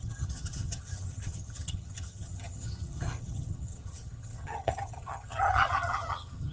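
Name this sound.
animal call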